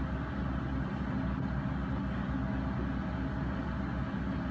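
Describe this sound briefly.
Komatsu hydraulic excavator's diesel engine running as it digs, a steady low rumble.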